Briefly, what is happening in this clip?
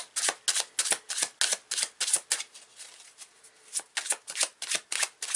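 A deck of cards being shuffled by hand.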